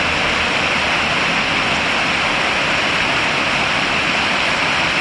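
Steady rushing of flowing water, an even noise with no rhythm or change, cut off sharply at the end.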